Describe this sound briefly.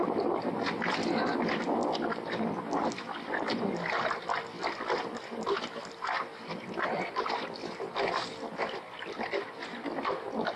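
Small waves lapping and slapping against the boat's hull: an irregular run of splashy knocks and clicks.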